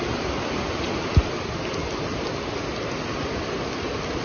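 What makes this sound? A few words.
rain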